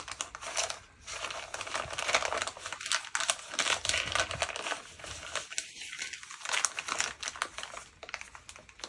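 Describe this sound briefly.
Clear plastic bag crinkling in irregular crackles as it is handled, folded and filled with small tools.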